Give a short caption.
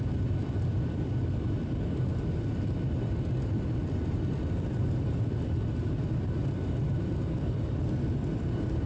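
Airbus A321 jet engines running steadily at low taxi power, heard inside the cabin over the wing. The sound is a loud, even low drone with a faint steady high whine above it.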